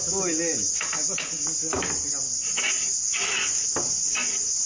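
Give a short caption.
Crickets shrilling steadily.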